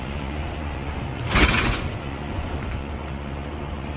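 Steady low rumble of road and engine noise from inside a vehicle travelling on a wet highway, with a brief loud rushing noise about one and a half seconds in.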